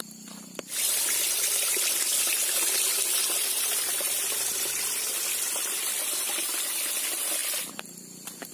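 A stream of water pouring steadily onto rock and shallow water, a gushing splash that starts abruptly about half a second in and cuts off about seven and a half seconds in.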